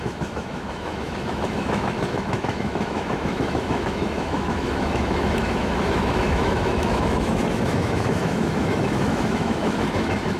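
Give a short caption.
Diesel locomotive and its long passenger train passing at speed.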